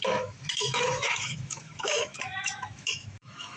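A perforated metal skimmer scraping and knocking against a metal pot in irregular clicks and clanks as beef pieces are stirred while browning in ginger-garlic paste.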